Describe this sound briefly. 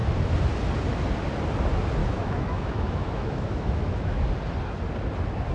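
Ocean surf breaking and washing up a sandy beach.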